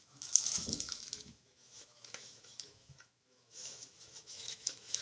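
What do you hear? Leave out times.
Chewing a bite of chocolate baklava close to the microphone: crisp, wet crunching and squishing of the pastry in several bursts.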